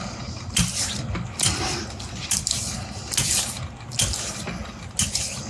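Eight sharp metallic clicks, evenly spaced a little under a second apart, from hand work on the lathe chuck, over a faint low hum.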